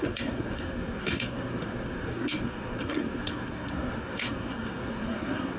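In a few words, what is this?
screwdriver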